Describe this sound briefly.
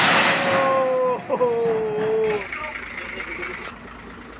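Truck unloading long steel I-beams: a short run of reversing-alarm beeps early on, a single knock.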